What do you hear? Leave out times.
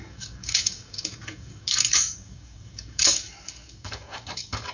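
Locking pliers being worked onto two pieces of thin sheet-metal license plate: a scattered series of sharp metallic clicks and clinks.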